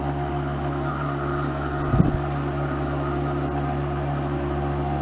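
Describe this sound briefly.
Electric pump humming steadily as it pulls salt water through tubing into a cyclonic separator.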